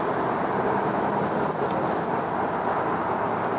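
Steady outdoor background noise: an even hiss and rumble with a faint low hum, unchanging throughout, with no distinct events.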